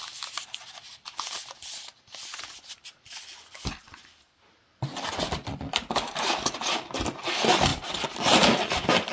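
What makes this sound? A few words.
card packs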